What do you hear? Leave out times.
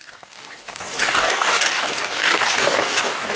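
Paddle splashes and choppy water slapping an inflatable kayak, with wind noise.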